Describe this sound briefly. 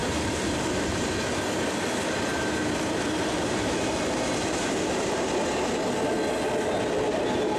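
Freight cars of a mixed manifest train rolling past close by: a steady rumble of steel wheels on the rails, with high, drawn-out wheel squeal tones held throughout.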